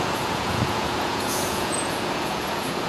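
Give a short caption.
Steady street traffic noise that slowly fades.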